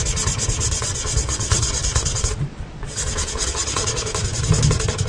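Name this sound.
marker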